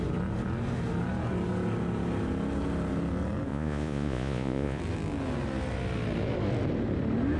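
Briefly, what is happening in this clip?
Sport motorcycle engine running under the rider through city traffic, its pitch rising and falling repeatedly as the throttle opens and closes and the gears change.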